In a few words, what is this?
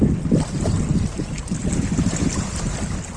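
sea waves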